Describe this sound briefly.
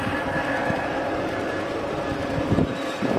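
G-scale garden railway train running along its track.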